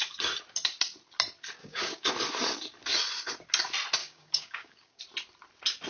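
Close-miked mouth sounds of eating sauce-braised crucian carp: wet slurps, sucks and lip smacks as flesh is pulled off the bones, with a longer slurp near the middle.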